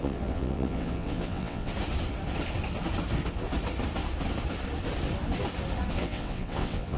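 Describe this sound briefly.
Passenger train running at about 90 km/h, heard from an open coach doorway: a steady loud rush of running noise, with the wheels clattering over the rail joints.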